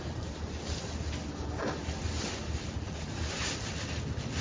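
Clear plastic wrapping crinkling as a padded soft gun case is slid out of its bag, with one sharp click about two seconds in.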